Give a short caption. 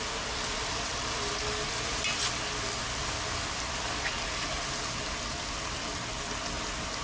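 Shrimp frying in hot oil in a pot, a steady sizzle, with a few light clicks.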